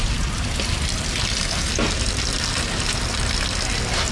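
Wind rumbling on the microphone, with light crackling and splashing of water as bass are handled over the weigh-in sink and dropped into the weighing basket. A single knock sounds about two seconds in.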